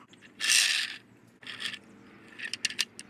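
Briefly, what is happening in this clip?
Plastic toy car pushed by hand across rough concrete and over a rock: its wheels rattle and scrape in several short bursts, with clusters of clicks and knocks.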